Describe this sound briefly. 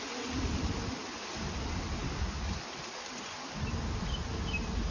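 Outdoor background.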